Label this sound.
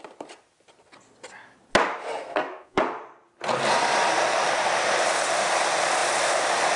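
spindle sander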